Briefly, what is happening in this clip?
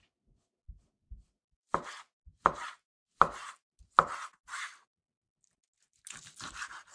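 A kitchen knife cuts squid on a wooden cutting board.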